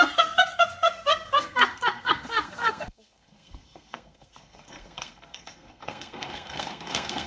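A person laughing in rapid, repeated bursts, cut off suddenly about three seconds in. Then faint plastic rustling, growing near the end, as a dog pushes its head into a plastic dog-food bag.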